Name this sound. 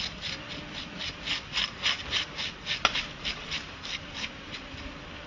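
knife scraping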